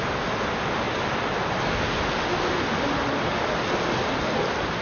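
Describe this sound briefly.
Sea surf washing over a rocky shore, a steady rush with no distinct breaks.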